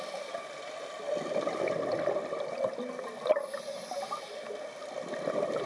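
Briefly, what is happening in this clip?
Scuba diver breathing through a regulator underwater: a hiss on each inhale.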